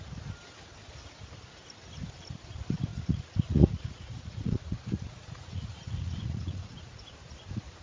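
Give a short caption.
Wind buffeting the microphone in irregular low gusts.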